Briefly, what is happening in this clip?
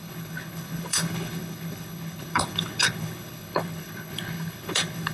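Hands clapping and tapping against each other while signing, about ten sharp, irregularly spaced taps.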